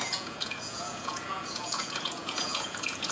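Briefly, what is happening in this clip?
Melted china grass (agar) liquid dripping and trickling through a plastic strainer into a pot of hot milk, with small clicks of a steel spoon working it through the mesh.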